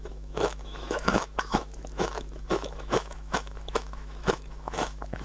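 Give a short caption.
Frosty chunks of ice being bitten and chewed close to a clip-on microphone: dense, continuous crunching with many sharp crackles.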